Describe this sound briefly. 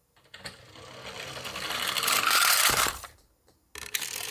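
Toy garbage trucks rolling down a plywood ramp, their plastic wheels rumbling on the wood. Three runs, each growing louder as the trucks pick up speed and stopping abruptly.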